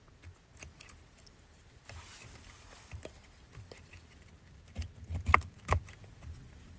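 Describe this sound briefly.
A puukko knife's blade shaving strokes down a split stick of wood to carve a feather stick.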